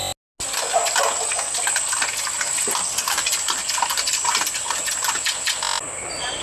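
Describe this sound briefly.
Outdoor ambience with a steady high insect drone.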